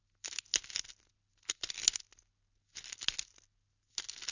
Grinding peppercorns in a pepper mill.
crunch, grinding, grinding-pepper, pepper-corns, pepper-grinder, pepper-mill